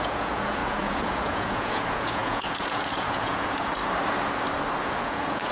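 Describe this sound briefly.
Bonsai pruning shears snipping small branches from a Lebanon cedar: a scattering of short, sharp clicks over a steady background hiss.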